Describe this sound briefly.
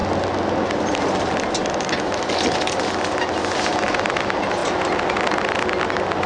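Airport limousine bus running steadily, heard inside the cabin.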